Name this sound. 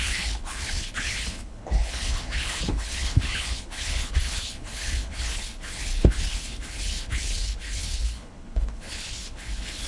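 lint roller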